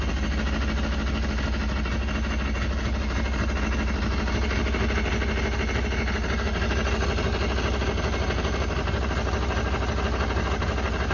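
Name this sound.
snowmobile engine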